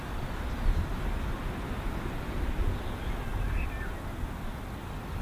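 Strong gusty wind buffeting the microphone in uneven low rushes, over the faint distant drone of an ATR 72-600 twin turboprop on final approach.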